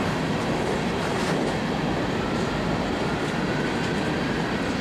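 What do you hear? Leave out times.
Empty coal hopper cars rolling past on steel wheels: a steady rumble and rattle.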